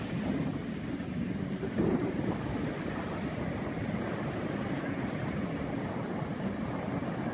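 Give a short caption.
Ocean surf washing steadily onto a beach, with wind on the microphone.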